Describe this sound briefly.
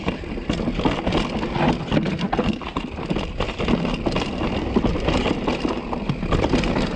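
Mountain bike riding a rough technical trail, heard from an on-board GoPro.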